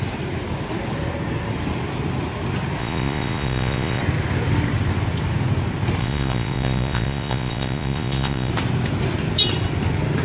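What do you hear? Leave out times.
Street traffic.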